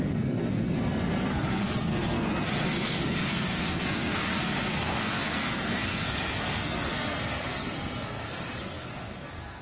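Jet engines of a Ryanair Boeing 737-800 rolling down the runway after touchdown, a steady loud rumble and hiss that fades over the last few seconds as the airliner moves away.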